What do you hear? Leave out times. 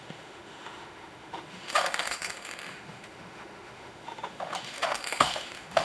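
Plastic baby toys clattering and clinking as a baby handles them, in short scattered knocks and rattles.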